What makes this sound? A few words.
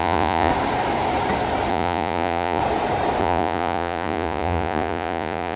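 train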